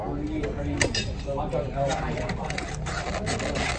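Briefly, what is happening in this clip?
Chewing on a crusty baguette sandwich, with a few sharp clicks and crunches, over faint voices and a steady low hum.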